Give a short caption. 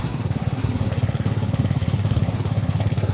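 Honda Supra Fit's small single-cylinder four-stroke engine idling with an even, rapid putter, just after catching on the electric starter.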